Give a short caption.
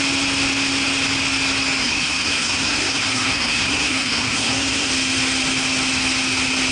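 Suzuki Katana motorcycle with a Super Combat aftermarket exhaust, ridden at a steady engine speed: an even engine drone that barely changes pitch, over a constant rushing noise.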